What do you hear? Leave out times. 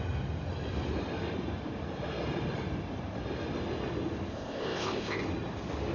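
Freight train passing close by at the level crossing: a continuous loud rumble of the wagons on the rails, with irregular knocks and clatter from the wheels.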